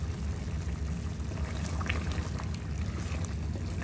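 Mutton vindaloo simmering in an open clay pot: a steady low rumble with bubbling and a few scattered clicks, and a wooden spoon stirring through the thick gravy near the end.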